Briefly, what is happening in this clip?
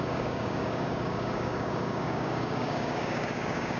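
Large Caterpillar diesel generator sets running steadily, a loud, dense drone made of many engine tones with a thin high whine above them.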